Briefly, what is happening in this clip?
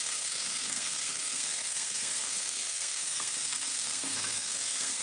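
Browned onion and garlic, with fresh chilli and ginger paste, sizzling steadily in a little oil in a kadai.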